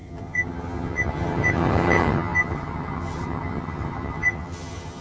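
Seven short, identical confirmation beeps from a 2019 Honda Clarity's climate touchscreen as the fan-speed settings are tapped, six in quick succession and one more near the end. Behind them is a steady rush of air from the climate blower fan, which comes in after the first beep.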